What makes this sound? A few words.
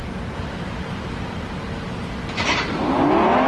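warning siren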